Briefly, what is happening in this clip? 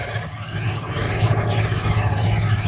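Heavy-equipment engine running steadily: a loud, continuous drone whose tone swirls slowly without ever stopping.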